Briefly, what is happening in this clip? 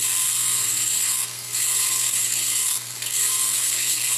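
Small rotary motor spinning a bur with a steady low hum, the bur grinding harshly in short on-and-off passes as it cuts into the metal bezel setting to enlarge the seat for a cabochon.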